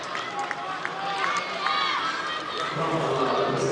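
Football match pitch-side ambience: steady stadium background noise with faint, distant voices and shouts.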